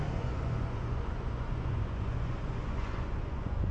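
Steady street traffic: vehicle engines humming low over an even wash of road noise.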